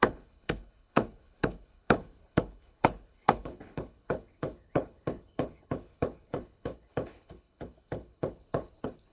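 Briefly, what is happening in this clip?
Heavy meat cleaver chopping raw red meat on a wooden log chopping block, mincing it by hand.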